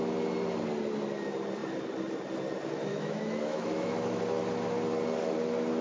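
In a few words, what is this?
airboat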